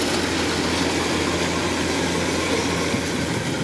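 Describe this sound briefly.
Kubota DC-105X rice combine harvester running under load as it cuts rice.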